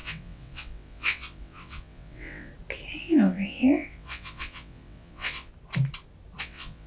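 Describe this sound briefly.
Hair-cutting scissors snipping over and over in quick, irregular strokes, trimming the ends of the hair.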